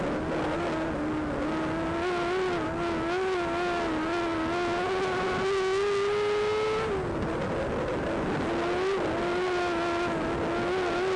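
Race car engine held at high revs, its note wavering slightly. It dips briefly and climbs back near the start, about seven and a half seconds in, and near the end, as the throttle is lifted and reapplied.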